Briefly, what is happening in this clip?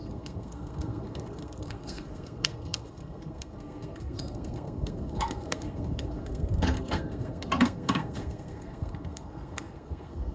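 Small fire of dry twigs crackling.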